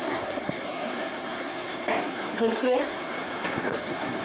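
Chicken and spice masala frying and bubbling steadily in a metal pot, still wet and being cooked down until its water dries off. A steel spoon clicks sharply against the pot twice, about two seconds in and again near the end.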